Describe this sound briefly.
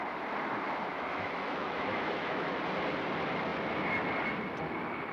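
Jet engines of the Boeing 747 Shuttle Carrier Aircraft, carrying the orbiter Columbia, running at power: a steady rushing roar with a high whine that slowly rises in pitch.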